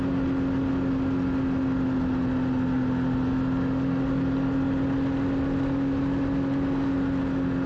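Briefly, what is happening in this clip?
Snowmobile engine running at a steady cruising speed, its pitch drifting only slightly up and down.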